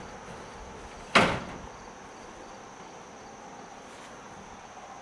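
Crickets chirring steadily in the background, with a single sharp knock about one and a half seconds in.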